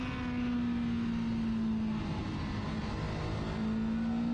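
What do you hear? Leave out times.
Honda VFR800X Crossrunner's V4 engine under way, its pitch climbing and dropping several times as the rider works the throttle, over steady wind and road rush from riding.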